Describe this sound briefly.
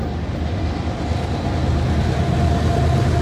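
Double-deck passenger train's last cars rolling past and fading away.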